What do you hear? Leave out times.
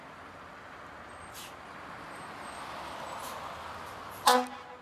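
Fire engine pulling out of its station: the diesel engine runs under a steady rumble.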